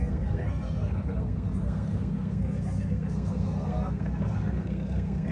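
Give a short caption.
A crowd shouting and cheering over a car engine running loud and steady.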